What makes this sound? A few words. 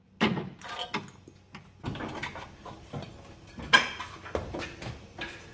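impact wrench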